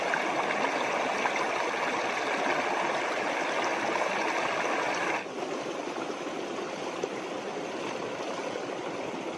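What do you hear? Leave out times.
Steady rushing and splashing of spring water.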